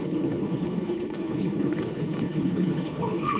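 A young girl's crying wail ends in a sharp falling cry right at the start. After it comes a steady low rumbling noise with a few faint clicks and a brief high note near the end.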